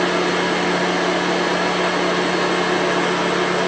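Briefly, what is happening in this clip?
1995 Hoover Commercial C1125 upright vacuum cleaner running steadily in place, its motor holding one even pitch and level throughout.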